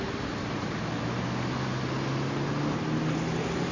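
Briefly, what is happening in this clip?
City traffic noise: a steady hum of car and vehicle engines.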